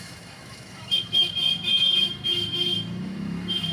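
A vehicle horn sounding a high-pitched, drawn-out note broken into several short pulses, over the low rumble of a running engine; the horn sounds again near the end.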